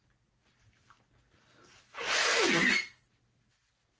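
A woman blowing her nose, congested from a cold, into a tissue: one hard blow about two seconds in, lasting under a second, with a tone that slides downward as it ends.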